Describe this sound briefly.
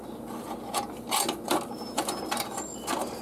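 Irregular small clicks and taps of a locknut being threaded and tightened onto a cord-grip fitting in a pool pump timer box.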